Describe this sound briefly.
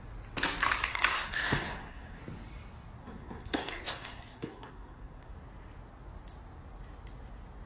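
Footsteps crunching and scraping over broken debris on a rubble-strewn floor, in three short spells.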